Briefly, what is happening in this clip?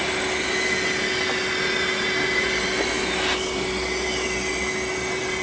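Large home-built model beam engine running slowly on compressed air through its new valves: a steady hiss of air under a steady hum.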